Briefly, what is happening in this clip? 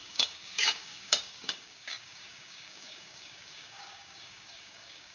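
Steel spatula scraping and knocking against the pan while stirring fried onion masala with chilli powder.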